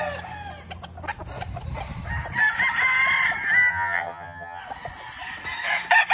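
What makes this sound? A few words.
rooster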